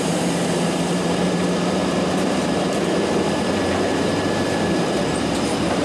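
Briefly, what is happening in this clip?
Inside a 2002 Blue Bird CS transit bus on the move: its Cummins ISC diesel engine and Allison B400R automatic transmission drone steadily under road and tyre noise, with a few brief rattles.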